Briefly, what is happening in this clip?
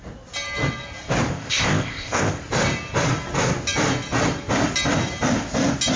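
Steam locomotive chuffing as it pulls a train away.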